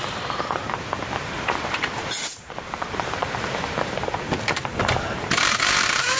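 Pneumatic impact wrench spinning off the castle nut on the lower ball joint: a short burst about two seconds in, then a louder run of a little over a second near the end that winds down with a falling pitch. Small metal clicks and clinks of tools in between.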